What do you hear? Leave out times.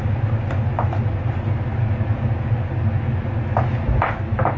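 Spatula stirring and scraping thick, sticky matcha mochi dough in a stainless steel saucepan, with frequent irregular clicks and knocks of the spatula against the pan's side. A steady low hum runs underneath.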